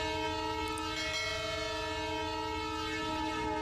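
A train horn sounding one long, steady blast over a low rumble of the train, its pitch sagging slightly near the end.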